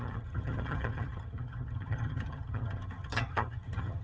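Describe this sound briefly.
Off-road 4WD driving over a rough bush track.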